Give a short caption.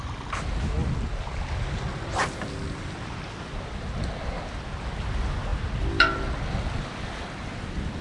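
Wind buffeting the microphone in a low, steady rumble over the wash of the sea.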